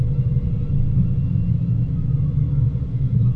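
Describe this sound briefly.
Steady low engine and road rumble inside the cabin of a Mercedes ML350 4matic climbing a mountain road.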